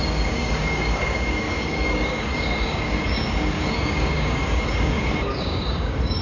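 Oedo Line subway train running through the underground station: a steady rumble with a thin, high wheel squeal that stops about five and a half seconds in.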